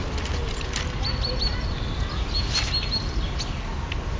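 Outdoor park ambience: a steady low hum with short, thin, high bird chirps repeated several times, and a few soft rustles as a shoulder bag and papers are rummaged through.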